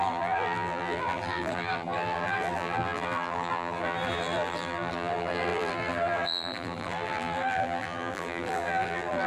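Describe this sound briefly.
Basketball being dribbled on a hardwood court in a large, echoing hall, with sneakers squeaking several times and a steady babble of players' and spectators' voices.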